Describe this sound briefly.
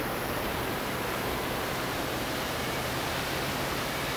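Steady rushing of airflow over the keychain camera's microphone on a model glider in flight, with a constant low hum underneath.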